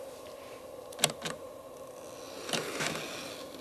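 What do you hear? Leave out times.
Plastic shrink-wrap on an iPad mini box being cut with scissors and pulled off: irregular crinkling, tearing and scraping, with sharp crackles throughout. A steady faint hum runs underneath.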